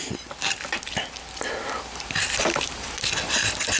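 A metal fork cutting into an air-fried stuffed bell pepper on a ceramic plate: scattered faint clicks and scrapes, more of them in the second half.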